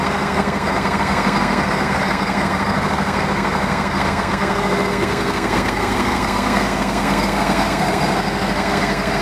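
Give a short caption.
Loud, steady din of running diesel machinery in a cargo ship's engine room, with several steady humming tones over a broad mechanical roar.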